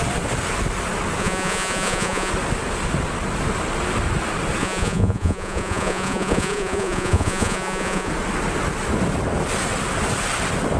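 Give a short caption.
Typhoon-force wind and heavy rain, a steady loud rush of noise, with gusts buffeting the microphone.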